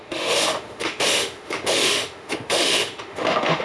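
A carrot pushed back and forth across a julienne mandoline slicer: about half a dozen scraping strokes as the blade shreds it into thin strips, coming quicker and shorter near the end.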